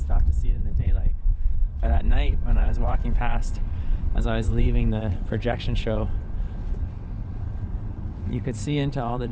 East Village, Calgary, AB, Canada - King Eddy, Rooming House
This is my Village
Tomas Jonsson
13 April 2012, ~17:00